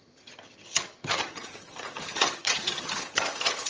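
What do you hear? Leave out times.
Kraft paper rustling and crinkling as hands fold and crease it around paperboard.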